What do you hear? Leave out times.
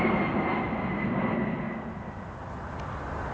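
A-10 Thunderbolt II's twin General Electric TF34 turbofan engines passing overhead.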